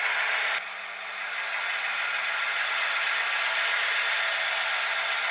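Steady steam hiss from a model steam locomotive's sound decoder, with a faint low hum under it. A click comes just under a second in, where the hiss drops and then builds back up.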